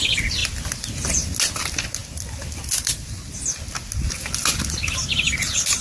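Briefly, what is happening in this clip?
Open wood fire crackling, with about half a dozen sharp pops scattered through it.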